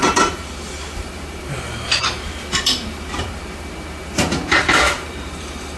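Serving spoon clinking and knocking against a bowl and the pans as food is dished up. A quick run of four or five taps at the start, a few lighter knocks, then another cluster of taps about four and a half seconds in.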